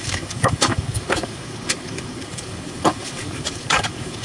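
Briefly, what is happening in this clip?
Small metal tool prying spot-welded nickel strips off lithium-ion cells: about ten sharp metallic clicks and ticks, spaced irregularly, as the strips snap loose and are bent back.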